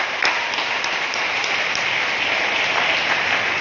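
A crowd clapping: a few sharp separate claps in the first half second, then an even patter of many hands clapping at a steady, moderate level.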